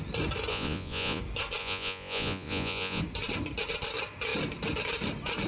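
A large troupe of dhol drums, big barrel drums beaten with sticks, playing together in a loud, fast, driving rhythm of sharp strokes.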